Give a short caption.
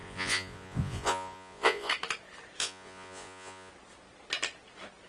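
Scattered light metallic clicks and clinks from a folding survival shovel's knife piece being handled and fitted onto the threaded end of a handle section.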